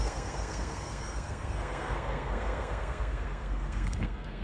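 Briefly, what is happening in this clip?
Water running from an outdoor tap into a plastic bike bottle, over steady road traffic noise.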